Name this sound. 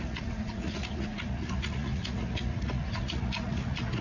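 eating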